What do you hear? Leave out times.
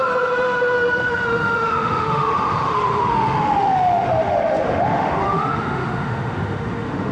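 Fire trucks responding with sirens: a diesel engine rumbles.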